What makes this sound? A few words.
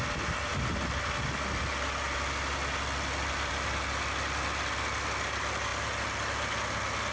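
tractor engine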